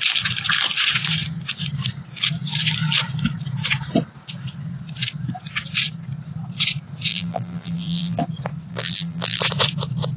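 A kitchen knife slicing through a red onion held in the hand: irregular crisp snaps and clicks as the blade cuts the layers and the slices drop onto the board. A steady high chirring of crickets runs underneath.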